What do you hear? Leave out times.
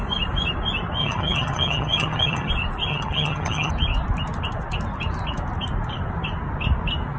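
Backyard songbird singing.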